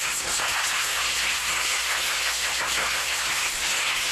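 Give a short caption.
Pet grooming blower dryer running, a steady rush of air from its hose as it is played over a dog's coat.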